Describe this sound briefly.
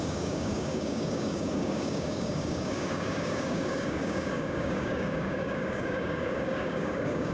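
Ezh3 metro car running through a tunnel, heard from inside the car: loud, steady rumble and wheel noise with a steady whine.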